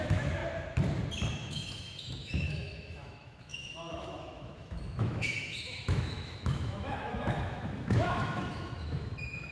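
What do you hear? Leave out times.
Basketball bouncing on a hardwood gym court as it is dribbled, with many short sneaker squeaks and players' voices, echoing in a large hall.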